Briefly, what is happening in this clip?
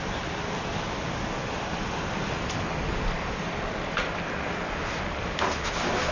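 Steady wind noise on an action camera's microphone.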